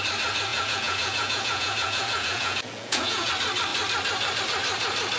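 Rebuilt Volvo B20 four-cylinder engine turning over on its starter motor without catching: two long cranks with a brief break about two and a half seconds in. The twin SU carburettors have not yet filled with fuel, so the engine does not fire.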